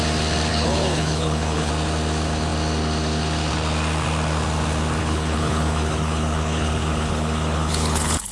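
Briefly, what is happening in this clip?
Motor of a fishing kayak driving it across open water.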